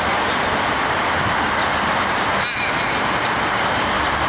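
A bird calling: two short calls at the start and a third about two and a half seconds in, over steady background noise.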